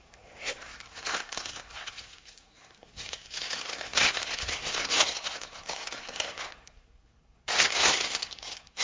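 Baking parchment crinkling and rustling in irregular bursts as it is pressed and folded into a metal baking tin, with a short break about six and a half seconds in.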